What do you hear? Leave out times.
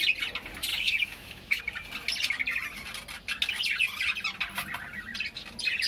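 A flock of small caged parrots, budgerigars and lovebirds, chattering and squawking in many short overlapping chirps.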